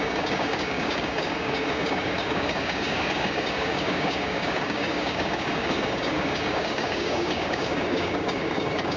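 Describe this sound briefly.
Diesel locomotive horn at a grade crossing.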